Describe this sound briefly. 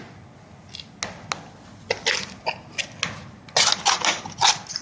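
A smartphone's cardboard retail box and the plastic-wrapped USB cable inside it being handled by hand: short, irregular clicks and rustles.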